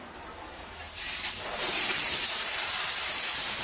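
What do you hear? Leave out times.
VaporChief 125 steam cleaner's nozzle jetting steam mixed with injected no-rinse chemical onto a car's paint: a loud, steady hiss.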